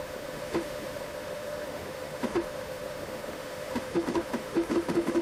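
3.5-inch 1.44 MB floppy drive loading a program: the read head seeks back and forth, giving a few faint isolated clicks and then a quick irregular run of small ticks over the last second and a half, with a faint steady hum throughout.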